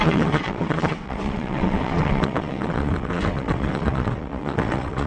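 Osaka Metro 31 series subway car (set 31621F) running on the Midosuji Line, heard from inside the car: a steady rumble of wheels and running gear with irregular sharp clicks from the wheels on the track.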